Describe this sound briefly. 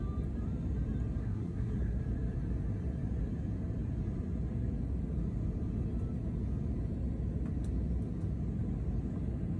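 Steady, loud cabin noise of an Airbus A320neo airliner in flight: a deep, even rumble of engines and airflow heard from a window seat inside the cabin.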